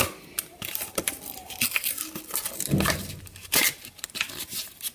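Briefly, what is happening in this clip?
Toy packaging being handled and torn open by hand, a folded paper leaflet pulled out of it: intermittent crinkling and rustling with scattered sharp clicks.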